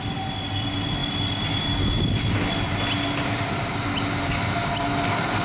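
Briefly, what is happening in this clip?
Gold Coast G:link light-rail trams running past, a steady high electric whine over wheel-on-rail noise.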